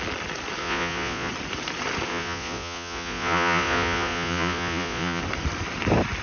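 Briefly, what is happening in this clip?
Tyre of an electric unicycle rolling over a frozen, gritty road: a steady crackling hiss with scattered ticks.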